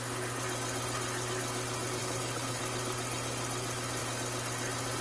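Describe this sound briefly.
Taig micro lathe running steadily, its motor and spinning spindle giving a constant hum, while a light finishing cut is taken on a mild steel part with the radius turner.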